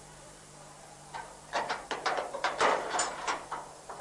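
A metal gate's padlock and latch being handled: a quick run of sharp metallic clanks and rattles, starting about a second in, the loudest near the three-second mark, over a faint steady hum.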